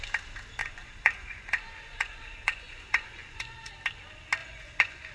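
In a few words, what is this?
bouncing ball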